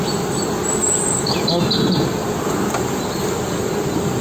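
Honeybees humming steadily around an open nucleus hive packed with a strong colony: a low, even buzz.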